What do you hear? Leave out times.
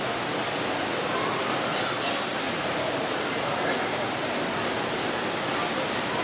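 Steady rush of a waterfall pouring into a pool, with indistinct voices faintly underneath.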